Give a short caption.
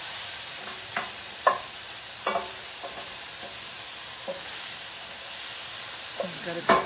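Diced prosciutto sizzling in oil in a stainless steel skillet, a steady hiss, while a wooden spoon stirs it with scattered scrapes and knocks against the pan.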